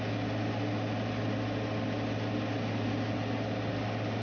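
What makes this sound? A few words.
motor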